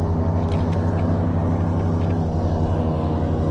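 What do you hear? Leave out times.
Airboat's engine and propeller running at a steady pitch, loud and unbroken, with a strong low engine note.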